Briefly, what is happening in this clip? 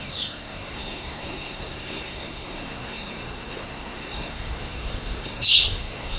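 Birds chirping and calling: many short, high chirps in irregular bunches, with a faint steady high whine underneath.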